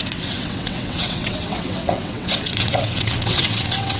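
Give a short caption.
Chicken pieces sizzling in a pan of hot oil and released juices, with soy sauce and vinegar, dense with small crackles and pops.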